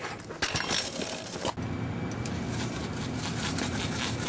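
Razor kick scooter rolling over pavement: a steady rough rolling and rattling noise with many sharp clicks and knocks, starting just after the moment begins.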